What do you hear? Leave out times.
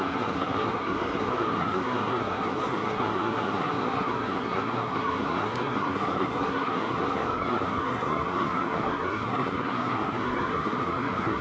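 Steady road and engine noise inside a car driving at highway speed.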